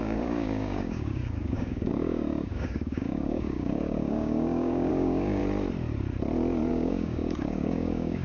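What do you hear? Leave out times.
Yamaha YZ250FX dirt bike's four-stroke single-cylinder engine running on a climb, its pitch rising and falling as the throttle is worked.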